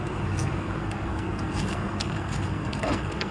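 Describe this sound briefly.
Scattered light clicks and taps from wooden popsicle sticks and a plastic bottle being handled, over a steady background hum and hiss.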